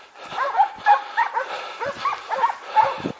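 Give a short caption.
Hunting dogs barking over and over, several voices overlapping without a break.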